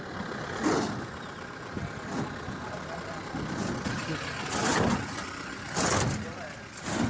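Truck engine running amid street noise, with voices in the background and three short loud noise bursts about one, five and six seconds in.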